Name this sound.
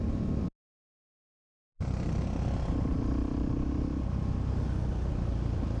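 vehicle horn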